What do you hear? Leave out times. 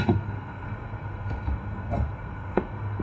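Lid and plunger of a glass French press being fitted onto the carafe and handled.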